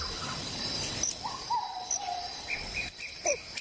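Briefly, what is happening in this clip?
Tropical forest ambience.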